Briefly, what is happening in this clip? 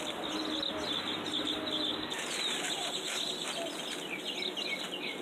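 Black plastic sheeting crinkling and rustling as gloved hands press and smooth it over a garden bed, with small birds chirping repeatedly in the background.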